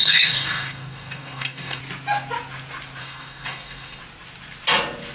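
A bird's quick chirping trill for about the first second, then faint whimpers from a wet Belgian Malinois being bathed, and one sharp knock about five seconds in.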